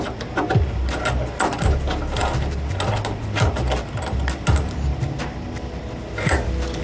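Small metal bench vise being hand-tightened on a steel HPLC pump head: scattered light metallic clicks and knocks from the turning screw handle and the metal parts. The sharpest clicks come about one and a half seconds in and near six and a half seconds in.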